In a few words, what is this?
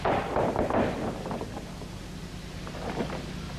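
wrestling impacts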